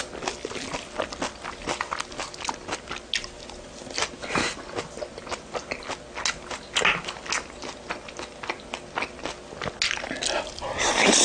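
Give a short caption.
A person chewing and biting food close to the microphone, with many short mouth clicks throughout.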